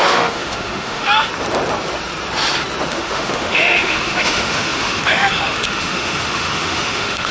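Steady wind and road noise from a Honda ST1300 Pan European motorcycle riding at moderate speed, picked up by the rider's helmet microphone, with a few brief surges of wind.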